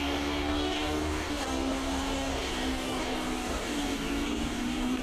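Sport motorcycle's engine running at steady cruising revs, heard from the rider's seat with wind rushing over the microphone; the engine note sags slightly a few times.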